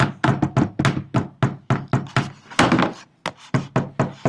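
Rocks pounding yucca leaves against a tabletop: a fast, uneven run of knocks, about four or five a second. The leaves are being crushed to loosen their fibers into a brush.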